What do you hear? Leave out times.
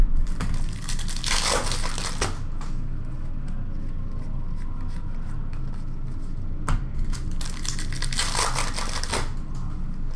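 Trading card packs and cards being handled.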